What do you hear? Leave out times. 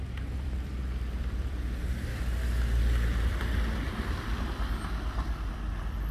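Road traffic on a wet city street: tyres hissing on wet asphalt over a low engine rumble.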